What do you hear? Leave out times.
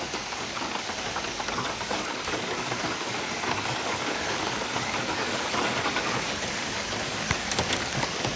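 Heavy rain falling on the trees, a steady hiss with scattered sharp drop hits.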